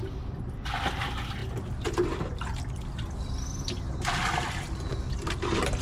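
Water splashing and pouring as a swamped small boat is bailed by hand with a cut-off plastic jug: a scoop poured out about a second in and another about four seconds in, over a steady low rumble.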